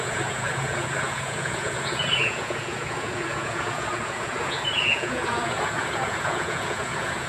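Outdoor background noise: a steady hiss with a low hum and a constant high-pitched whine. A bird chirps twice, briefly, about one and a half and four and a half seconds in.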